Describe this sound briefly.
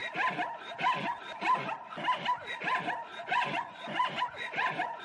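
Zebra calling.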